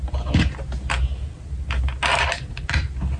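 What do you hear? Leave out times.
Plastic LEGO bricks clicking and clattering as small hands sort through a pile of loose pieces and press them together: faint, irregular clicks, a few sharper than the rest.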